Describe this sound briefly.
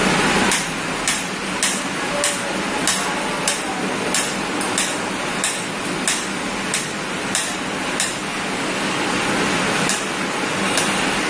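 A knife blade tapping a plate as a banana is cut into rounds on it.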